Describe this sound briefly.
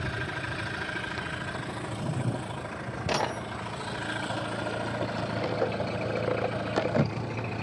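Mercury two-stroke outboard motor idling steadily, newly repaired and running as it is supposed to sound.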